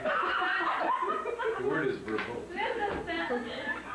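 Classroom talk and chuckling: several voices speaking at once, with snickers of laughter.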